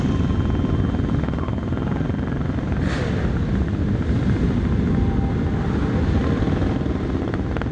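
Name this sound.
motorcycle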